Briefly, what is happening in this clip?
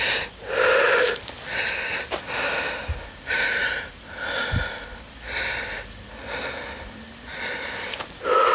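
A person walking uphill on dry, scrubby ground.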